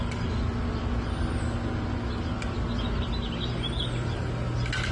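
Outdoor ambience: a steady low hum with faint bird chirps about three to four seconds in, and a couple of sharp clicks near the end.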